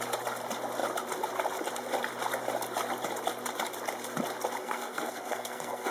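A puppy splashing through the water of an inflatable paddling pool as it bites at bubbles: many quick splashes and drips, over a low mechanical hum that comes and goes.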